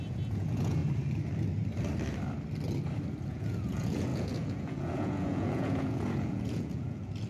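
A procession of cruiser motorcycles riding past one after another, their engines running at low parade speed. About halfway through, one engine's pitch rises and falls as it revs.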